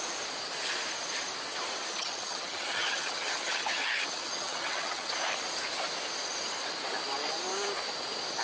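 Steady high-pitched drone of an insect chorus, with a few short knocks and rustles.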